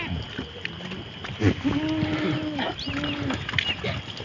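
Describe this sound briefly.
A herd of goats bleating.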